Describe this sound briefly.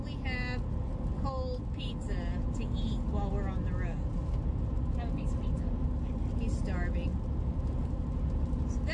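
A woman talking over the steady road and engine noise inside the cab of a moving pickup truck.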